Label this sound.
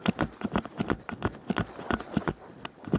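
footsteps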